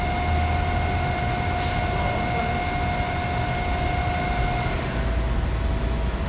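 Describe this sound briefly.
Machine-shop machinery running.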